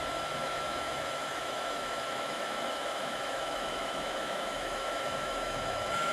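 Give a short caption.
Handheld hot-air heat gun blowing steadily.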